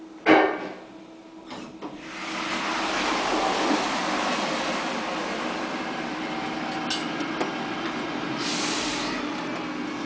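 KONE Monospace glass elevator car stopping at the floor with a sharp thud, then its doors sliding open. A loud rush of outside noise swells in through the open doors and slowly fades, with a few light clicks and a brief hiss about eight and a half seconds in.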